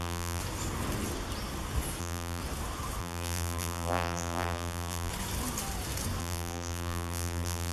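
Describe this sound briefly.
Outdoor woodland ambience: a steady low rumble with scattered short, high bird chirps.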